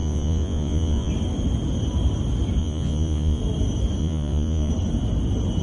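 Insects in tropical garden vegetation droning steadily in several high, even tones over a steady low rumble.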